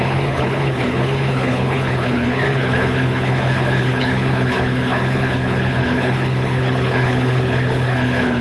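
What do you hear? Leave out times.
John Deere hot farm pulling tractor's turbocharged diesel engine running at high, steady revs under load, with a steady turbo whistle, heard from on board.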